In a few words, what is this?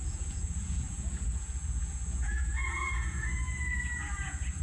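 rooster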